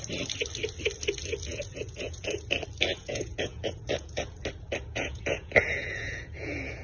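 A person's quick, breathy vocal pulses, about four a second and slowly speeding up, then one sharper, louder breath about five and a half seconds in.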